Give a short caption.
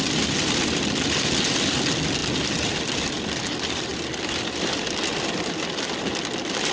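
Steady noise inside a car driving through heavy rain: rain hitting the roof and windshield and tyres running on the wet road, with the engine running underneath.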